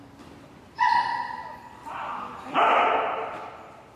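Dog barking: a high, drawn-out yelp about a second in, then a louder bark near three seconds that rings on in the large metal-walled hall.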